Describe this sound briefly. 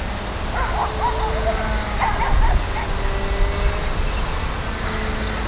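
Small electric RC model plane's motor and propeller whining overhead, the pitch shifting up and down as it flies past and changes throttle.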